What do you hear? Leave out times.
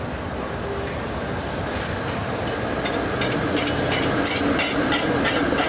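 PCC streetcars running on street track.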